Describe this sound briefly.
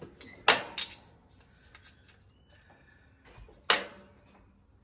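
Farmall 450 brake pedal and linkage worked by hand, giving four sharp metal clanks with a short ring after each, the last after a longer pause.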